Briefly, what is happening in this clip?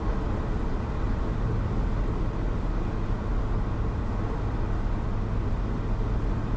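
Steady in-cabin road noise of a car driving on a wet, slushy highway: a low drone of tyres and engine.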